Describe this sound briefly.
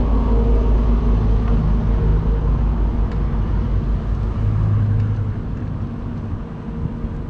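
Road traffic and wind heard from a moving bicycle.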